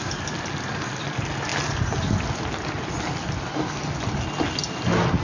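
Chayote and lentil kootu simmering in a steel pan: faint background noise with a few soft, scattered pops as the thick mixture bubbles.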